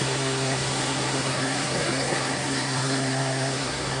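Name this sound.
truck engine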